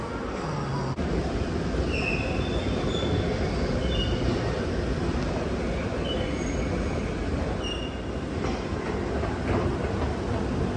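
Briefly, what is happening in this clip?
A moving escalator running.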